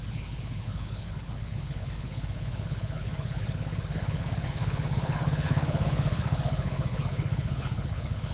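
Low, steady rumble of a motor vehicle's engine that swells near the middle and eases off again, as if passing by. Two short, high, rising chirps stand out, one early and one near the middle.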